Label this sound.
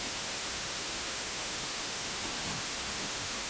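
hiss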